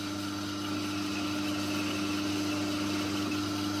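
Myford metal-turning lathe running steadily: the motor and drive hum with a steady whine as the chuck spins, and a faint hiss from the tool taking a light cut on a steel bolt.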